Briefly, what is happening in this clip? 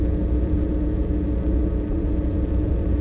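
A motor running steadily, a low drone with several fixed tones in it, with a few brief soft hisses on top.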